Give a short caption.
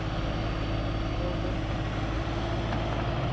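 Tractor diesel engine running steadily as it drives a front loader with a bale-grabber attachment.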